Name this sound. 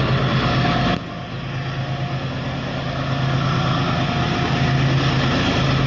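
locomotive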